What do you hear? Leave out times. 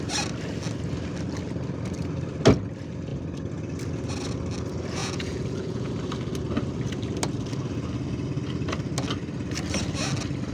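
Outrigger fishing boat's engine running steadily.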